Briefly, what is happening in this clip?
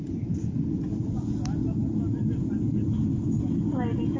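Steady low roar inside the cabin of a Boeing 777-300ER climbing after takeoff: engine and airflow noise heard from a window seat, with a few scattered clicks.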